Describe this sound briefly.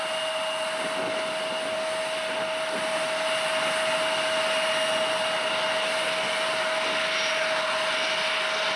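Boeing 737-300's CFM56-3 turbofan engines running at taxi idle: a steady whine over an even hiss of jet noise.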